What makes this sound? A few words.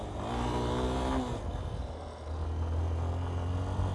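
motorcycle engine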